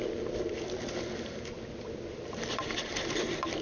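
Boat motor running steadily, with a few sharp clicks about two and a half and three and a half seconds in.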